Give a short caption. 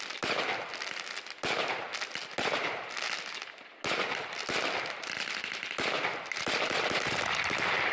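Fireworks display.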